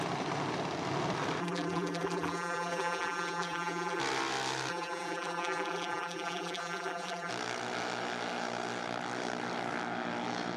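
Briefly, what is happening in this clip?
Junior dragsters' small single-cylinder engines running continuously.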